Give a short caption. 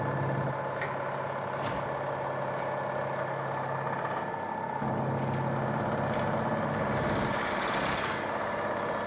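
Automatic honey extraction line running: the Boutelje honey loosener and its frame conveyor make a steady mechanical whir, with a low motor hum that comes and goes.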